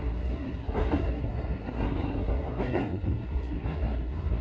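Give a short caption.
Ome Line electric train running at speed through tunnels, heard from inside the front car. There is a steady low rumble of wheels on rail, with scattered sharp wheel clicks over the track.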